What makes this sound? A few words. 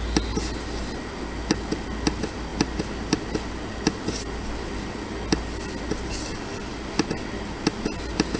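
computer mouse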